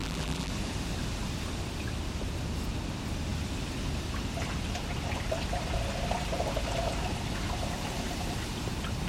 workum: lieuwe klazes leane - the city, the country & me: canal drain
canal drain, wind-blown reed, young coots and other birds
the city, the country & me: june 22, 2015